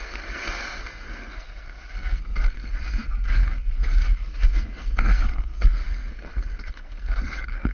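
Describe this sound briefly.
Wind buffeting a body-worn action camera's microphone while riding down a groomed snow run, with the hiss and scrape of sliding on packed snow.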